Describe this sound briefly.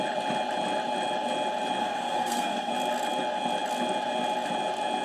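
Harbor Freight mini lathe running at a steady speed, its motor and gear train giving a steady whine of several fixed tones, with a few faint ticks, as it turns an 11 hp Briggs & Stratton camshaft while its journal sleeves are taken down in light cuts of about two thou.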